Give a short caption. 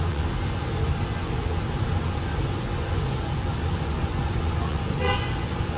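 Steady mechanical drone with a low rumble and a couple of constant tones, unchanging throughout.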